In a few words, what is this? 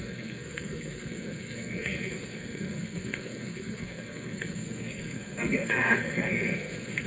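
voice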